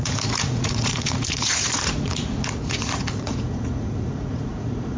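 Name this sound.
card pack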